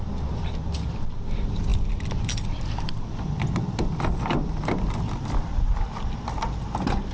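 Handling noise from a handheld phone camera carried outdoors: irregular clicks, rubbing and small metallic jingles over a steady low rumble of wind on the microphone.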